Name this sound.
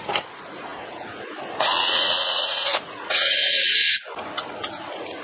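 electric drill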